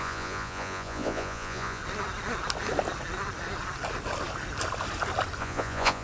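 A snakehead striking a topwater frog lure and thrashing at the surface: water splashing, loudest near the end, over a steady hiss.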